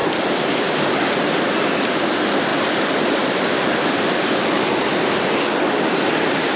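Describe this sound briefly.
Fast river current rushing steadily over a rocky riffle and small rapids, the river running high on water released from an upstream dam.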